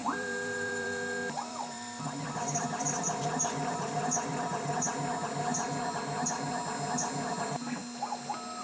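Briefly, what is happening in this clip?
Bench milling machine running.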